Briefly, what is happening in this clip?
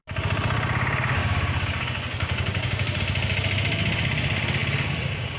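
Small engine running steadily close to the microphone with a fast, even chugging.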